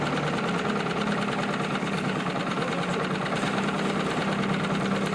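Small outboard motor running steadily at a constant speed, an even hum with a fast rattle.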